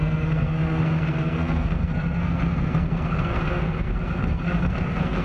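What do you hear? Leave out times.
Raket-class racing kart's two-stroke engine at race speed, heard from onboard.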